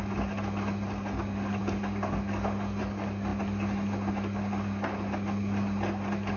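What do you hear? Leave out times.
Midea front-loading washing machine turning its drum in a wash cycle: the motor starts up with a steady low hum and the wet load tumbles and swishes inside, with a few sharp clicks.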